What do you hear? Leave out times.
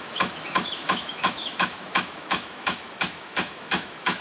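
Hammer striking a bamboo pole laid across a split-bamboo roof, fixing it in place.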